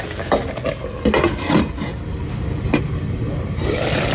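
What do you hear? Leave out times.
Pork belly in a thickening sauce sizzling in a pan, stirred with a silicone spatula.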